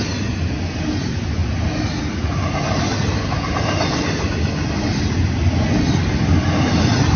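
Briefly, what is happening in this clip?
Florida East Coast Railway intermodal freight train's trailer flatcars and double-stack container cars rolling past at speed: a steady rumble and rattle with wheel clicks over the rail joints, swelling and easing as groups of cars go by.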